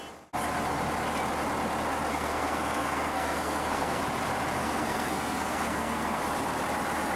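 Small passenger boat's engine running steadily under way, with water rushing along the hull. The sound fades down and cuts back in abruptly about half a second in.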